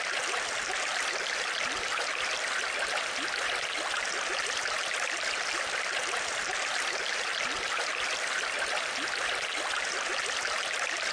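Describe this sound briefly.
Aquarium bubbling: a steady stream of small bubbles rising through water, many tiny pops over an even watery hiss.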